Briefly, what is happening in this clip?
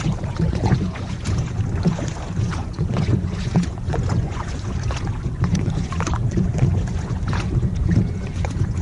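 Double-bladed paddle strokes splashing and water rushing along an inflatable PVC kayak's hull, with wind buffeting the microphone.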